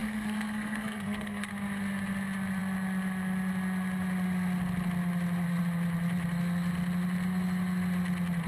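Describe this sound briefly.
BMW S1000RR inline-four engine running at part throttle on track, its pitch falling slowly as the revs drop, with wind noise rushing past.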